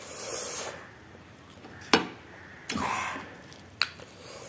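Close-up eating sounds of fingers mixing rice and cooked greens on a plate. Two soft breathy rushes, one near the start and one about three seconds in, and two sharp clicks, about two and four seconds in.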